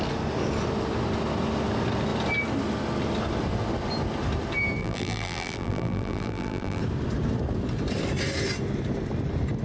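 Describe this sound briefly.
Volvo EC300EL tracked excavator running close by: a loud, steady engine and hydraulic drone, broken by four brief hisses.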